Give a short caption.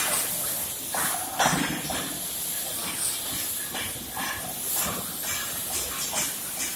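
Oxy-fuel gas cutting torch hissing steadily as it cuts through a rusted nut and bolt.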